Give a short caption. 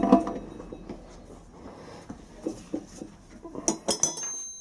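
Metal change gears of a Harrison lathe's end gear train clinking and knocking as they are taken off and fitted by hand, in irregular clusters of sharp metallic knocks, a few ringing briefly.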